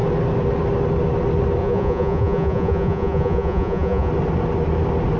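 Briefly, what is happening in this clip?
Inside a New Flyer C40LF transit bus at about 69 mph: the rear drive axle sings, a steady gear whine over heavy engine and road rumble, drifting slightly lower in pitch.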